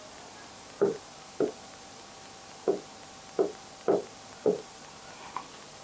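A pen tapping and drawing on an interactive whiteboard's screen: about nine short, soft knocks at irregular intervals as lines and numbers are written.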